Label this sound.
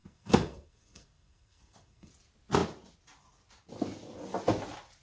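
knocks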